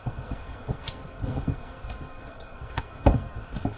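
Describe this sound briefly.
Silicone spatula folding a crumbly mix of crushed crackers and cheese cubes in a plastic mixing bowl, with soft scrapes and light taps against the bowl.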